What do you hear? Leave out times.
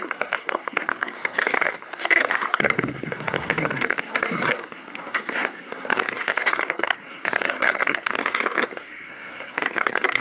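Long-distance (Nordic tour) skate blades scraping and gliding over frosty natural lake ice.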